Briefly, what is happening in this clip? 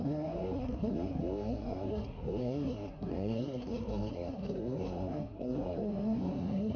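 KTM dirt bike engine revving hard, its pitch rising and falling quickly as the throttle is worked on a steep climb.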